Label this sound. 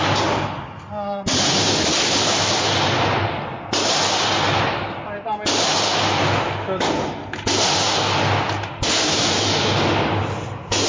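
gunshot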